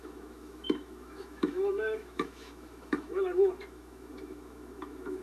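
A basketball bouncing on an outdoor court: a handful of sharp knocks, roughly one every second. Faint voices of the players are heard between them.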